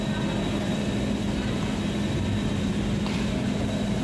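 Steady ambience of an indoor sports hall: a constant low hum under an even background rumble, with no distinct event.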